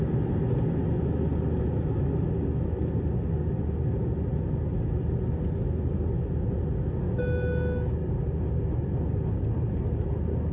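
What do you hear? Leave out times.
Airbus A319's twin jet engines at takeoff thrust, heard from inside the cabin as a loud, steady rumble through the takeoff roll and initial climb.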